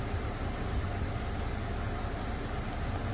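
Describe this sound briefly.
International MaxxForce 13 inline-six diesel engine idling steadily, just after a completed forced DPF regeneration.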